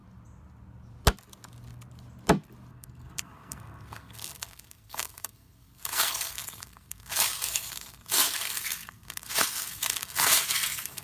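Thin sheets of ice-storm glaze on grass cracking and shattering under booted feet: two sharp snaps near the start, then a crunch of breaking ice with each step, about one a second, from about three and a half seconds in.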